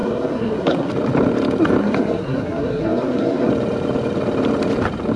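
A small boat motor running steadily, with a few light knocks and clicks against the aluminium hull about a half, one and a half and four and a half seconds in.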